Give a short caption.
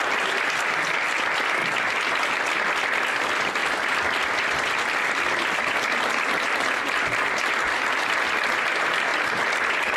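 Audience applauding: dense, steady clapping that holds at one level.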